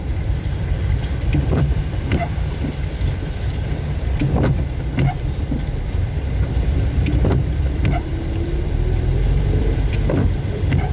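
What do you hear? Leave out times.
Car running in rain, heard from inside the cabin: a steady low engine and road rumble with scattered sharp ticks.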